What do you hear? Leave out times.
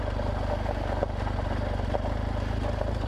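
BMW R1200 GSA's boxer-twin engine running steadily under way, with tyres rolling over a gravel road.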